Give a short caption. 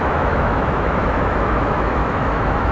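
Busy street traffic: a steady wash of vehicles running past with engine hum underneath.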